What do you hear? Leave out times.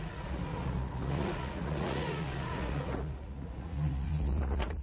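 1981 Chevrolet Camaro Z/28's rebuilt V8, fitted with a 3/4 race cam, idling steadily.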